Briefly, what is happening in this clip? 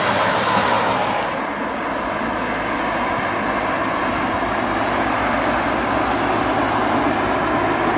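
Camouflaged Renault crossover test prototypes driving past, engine and tyre noise with a steady rush of road noise.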